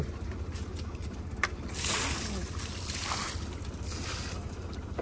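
Fishing boat's engine running steadily as a low rumble, with wind on the microphone and sea noise. About one and a half seconds in there is a louder rush of hissing noise.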